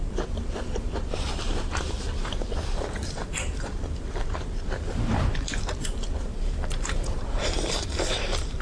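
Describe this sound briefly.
Close-miked mouth sounds of a person biting and chewing cooked cat's-eye sea snail meat: wet chewing with frequent small clicks and crunches.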